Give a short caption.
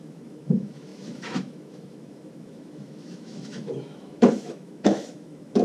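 Steel drywall trowel spreading joint compound on plasterboard joints: scattered short clacks and knocks of the metal tool.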